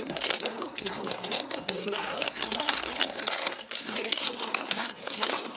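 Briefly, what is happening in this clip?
Indistinct voices of people talking in the background, with clear plastic packaging crinkling as it is handled.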